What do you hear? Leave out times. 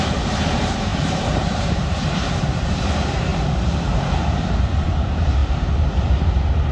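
Jet engines of an Airbus A330-243 airliner, Rolls-Royce Trent 700s, passing close.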